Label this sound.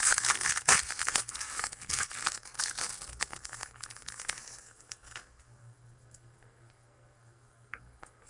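card wrapper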